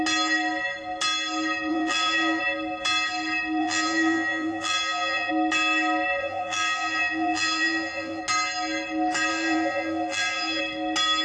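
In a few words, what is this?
church bell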